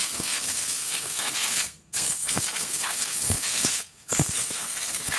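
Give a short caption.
Compressed-air blow gun blasting air onto a motorcycle's front disc-brake caliper at the bleeder screw, in long loud hissing bursts with a few short breaks.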